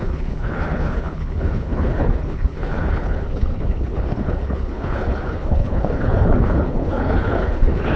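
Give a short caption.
Motorcycle engine running steadily on the move, with wind rushing over the microphone.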